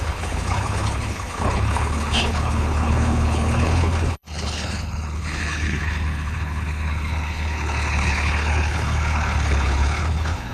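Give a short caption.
Diesel engines of a JCB 3DX backhoe loader and tractors running with a steady heavy rumble.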